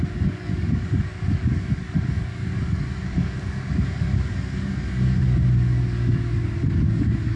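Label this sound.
hum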